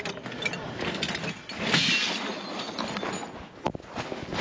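Scrap copper pipe offcuts and brass fittings clattering and clinking against each other in a plastic tub as it is handled, with a denser rattle about two seconds in and a few sharp clanks near the end.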